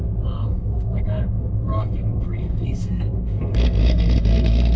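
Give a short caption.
Supercharged 6.2 L LT4 V8 of a C7 Corvette Z06, heard from inside the cabin running steadily while driving.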